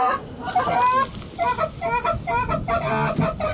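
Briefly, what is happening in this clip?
A flock of Canada geese honking: many short, overlapping honks in quick series.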